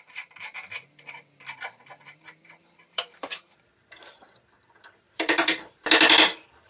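Light metal clicks and ticks as a ball bearing is fitted onto a drill press spindle. About halfway through comes a rapid run of hammer taps driving the bearing on by beating rather than pressing, followed by one more short burst of taps near the end.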